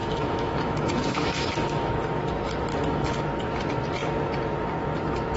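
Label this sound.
cord handling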